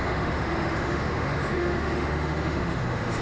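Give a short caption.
Scania L113 bus's rear-mounted diesel engine running hard, heard inside the saloon as the bus pulls away and accelerates. Its pitch shifts several times.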